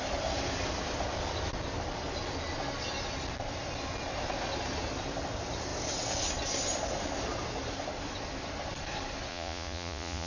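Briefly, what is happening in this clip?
Intermodal freight cars carrying highway trailers on flatcars rolling past close by: a steady heavy wheel rumble with clickety-clack over the rail joints.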